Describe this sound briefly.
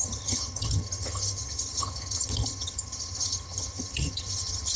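A child chewing candy close to the microphone, the chewing broken by irregular small clicks and taps.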